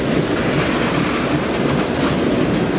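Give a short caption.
Class 08 diesel shunter's English Electric six-cylinder engine running as it hauls a rake of open box wagons past.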